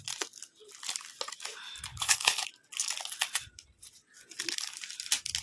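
Clear plastic wrapping crinkling and rustling in irregular crackles as it is pulled off a small plastic TV box.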